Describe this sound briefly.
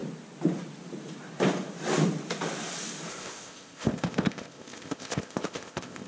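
Scattered knocks, bumps and clatter from materials being handled and set down, with footsteps.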